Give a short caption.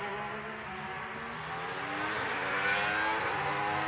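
Alfa Romeo 155 V6 TI DTM race car's V6 engine accelerating hard, its pitch climbing and dropping back at quick upshifts of the sequential gearbox. It grows louder as the car approaches.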